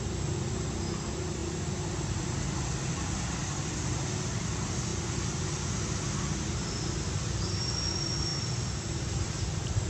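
Steady low rumbling background noise with no clear single event. A thin, high, steady whine comes in for a second or two about two-thirds of the way through.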